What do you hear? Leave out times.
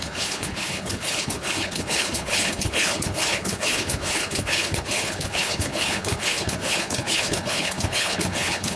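High-speed multi-head SMT pick-and-place machine running.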